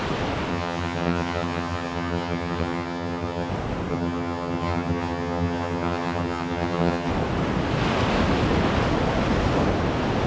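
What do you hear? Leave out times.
Ocean surf breaking and washing up a sandy beach.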